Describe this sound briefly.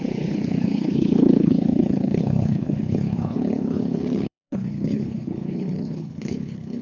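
Motor vehicle engines passing by.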